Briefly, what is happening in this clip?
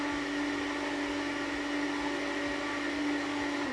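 Countertop blender motor running steadily, puréeing cooked carrot soup.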